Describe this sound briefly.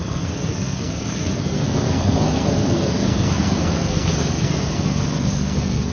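Outdoor background noise.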